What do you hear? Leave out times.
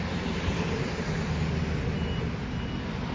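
Road traffic on the roads either side.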